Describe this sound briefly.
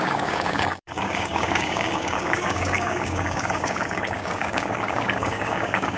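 Fish curry with cauliflower and potato boiling in a pan: a steady crackle of popping, bubbling liquid.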